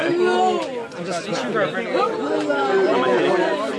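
Chatter: several people talking at once, with no one voice clear enough to make out words.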